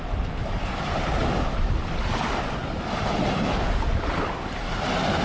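Sea waves washing onto the shore, with wind buffeting the camera's microphone in a low, gusty rumble.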